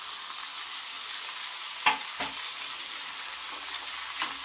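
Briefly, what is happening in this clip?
Raw chicken pieces sizzling as they fry in a non-stick kadai with onions and ginger-garlic paste.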